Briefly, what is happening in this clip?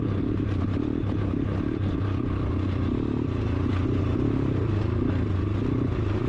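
Single-cylinder four-stroke pit bike engine running continuously under load on a rough, stony dirt track. The bike rattles and scrapes over the stones and ruts.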